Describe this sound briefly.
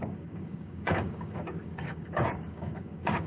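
Cooking utensil knocking and scraping against a nonstick skillet in irregular sharp taps, some in quick pairs, as ground beef is stirred and broken up while it browns.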